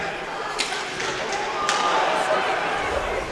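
Ice hockey play on the rink: a few sharp knocks of stick, puck or boards, about one and two seconds in, over a steady background of spectators' voices.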